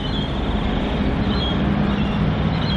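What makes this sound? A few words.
railway ambience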